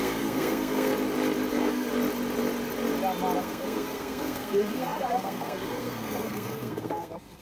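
Cotton candy machine running, a steady motor hum as its spinning head throws out sugar floss. The hum drops away suddenly about seven seconds in.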